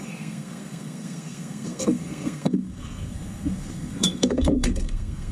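Sharp metallic clicks and clinks of fishing pliers and a jig hook being handled while unhooking a fish. A quick cluster of clinks comes near the end over a low rumble.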